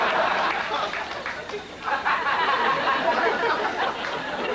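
Studio audience laughing and applauding in response to a punchline, a dense crowd noise that dips briefly about two seconds in and then swells again.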